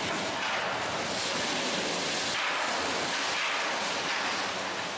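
Concrete from a silo wall, knocked loose by a crane's wrecking ball, crashing down and rumbling onto the rubble heap in a loud, continuous roar of falling debris that surges a few times.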